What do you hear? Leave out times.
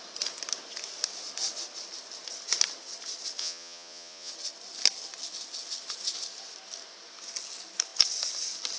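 Raw chicken being worked by hand in a soy-sauce marinade in a glass bowl: a fast, uneven run of wet clicks and squelches.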